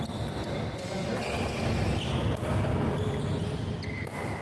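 Badminton doubles rally: rackets striking the shuttlecock and players' shoes thudding and squeaking on the court, with short high squeaks here and there.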